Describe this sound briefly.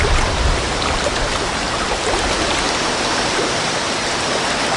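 Small wind-driven waves on a river lapping and splashing at the water's edge. Gusts of wind rumble on the microphone now and then.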